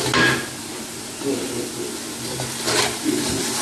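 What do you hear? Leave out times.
A spatula scraping and clacking against an aluminium karahi while stirring onions, green chillies and spices frying in oil, over a low sizzle.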